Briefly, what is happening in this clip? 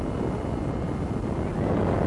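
Airflow rushing over an FPV camera's microphone on a Multiplex Cularis electric motor glider in flight.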